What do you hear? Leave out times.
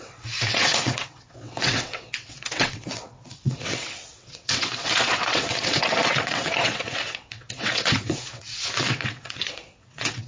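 A sheet of origami paper rustling and crinkling as it is pulled over and creased flat by hand, folding it into sixteen equal pleats. The sound comes in irregular bursts with short pauses between folds.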